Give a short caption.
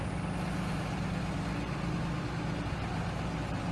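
The 6.7-litre inline-six turbo diesel of a 2010 Dodge Ram 5500 bucket truck idling steadily.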